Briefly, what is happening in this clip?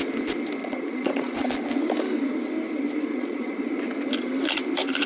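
Metal tools clicking and clinking against an MG Midget ribcase gearbox as its change selector bolts are undone.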